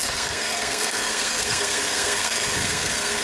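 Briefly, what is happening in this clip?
Pressure-washer-powered water-hydraulic log splitter (two-cylinder tandem) splitting a log.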